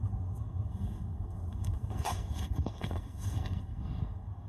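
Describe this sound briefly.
Straw being pulled and torn by hand from a strawbale wall, rustling and crackling unevenly.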